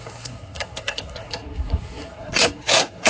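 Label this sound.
impact driver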